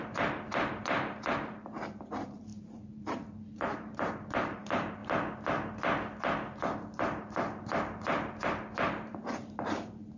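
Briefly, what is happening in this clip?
Kitchen knife slicing cucumber on a cutting board.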